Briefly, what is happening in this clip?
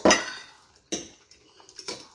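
Metal fork scraping and clinking against a ceramic plate as food is scooped up, in a string of short separate scrapes and taps.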